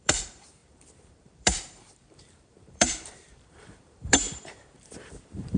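An axe chopping into a log, five heavy blows about every second and a half, each a sharp crack of the blade biting into wood.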